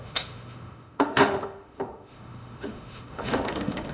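Clunks and clicks of metal valve parts being handled: a drip pot with a supply gas regulator threaded onto it, turned in gloved hands and set on a workbench. There are several separate knocks, the loudest about one and a half seconds in.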